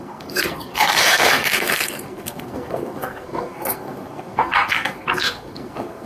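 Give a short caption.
Close-miked eating: scattered crisp bites and chewing of a flaky tart pastry.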